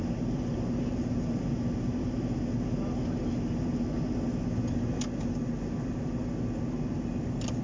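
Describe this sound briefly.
Steady airliner cabin noise in flight: an even engine and airflow drone with a constant low hum.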